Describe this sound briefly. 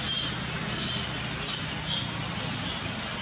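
A steady low motor hum.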